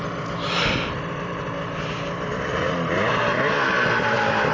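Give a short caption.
Snowmobile engine running low.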